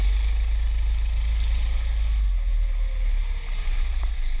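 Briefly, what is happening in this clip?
Go-kart motor running under hard driving, its pitch rising and falling through the corners, over a heavy low rumble from the kart shaking the camera.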